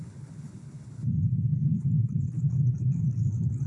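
Low rumbling noise coming through a video call's open microphone, starting suddenly about a second in as a faint hiss cuts off.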